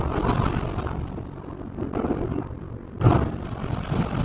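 Excavator engine running under load as its bucket breaks down a brick chimney, bricks and masonry crumbling and falling, with a loud crash about three seconds in.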